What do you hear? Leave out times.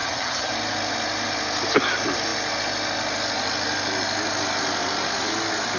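Hydraulic excavator's diesel engine running steadily as it works a crushed-stone stockpile, among the continuous noise of heavy machinery.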